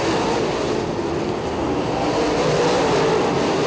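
V8 engines of DIRTcar UMP modified race cars running at speed on a dirt oval, a steady drone with a gently wavering pitch.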